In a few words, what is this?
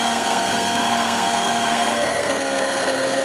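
mixer grinder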